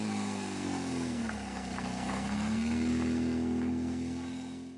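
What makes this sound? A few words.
fire pump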